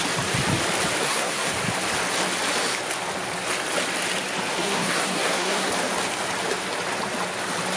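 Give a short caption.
Sea waves washing over a rocky shoreline, a steady rushing.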